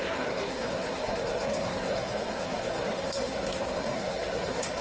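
A steady background hum with fixed tones, with a few short sharp crackles as a bouillon cube's wrapper is picked open; the loudest crackle comes a little past halfway, and two more come near the end.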